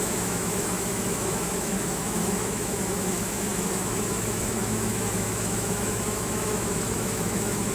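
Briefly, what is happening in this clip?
A honey bee swarm buzzing with a steady, continuous hum as the bees crowd into a hive box.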